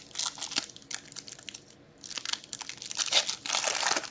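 Foil wrapper of a hockey card pack being torn open and crinkled as the cards are slid out: crackling rustles in the first second, then a longer, louder stretch of crinkling from about two seconds in.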